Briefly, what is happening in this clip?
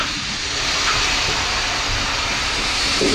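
Shop vacuum running with a steady, loud hiss.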